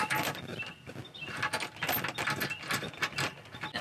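Steel safety chain clinking and rattling as it is handled, a run of irregular metallic clinks.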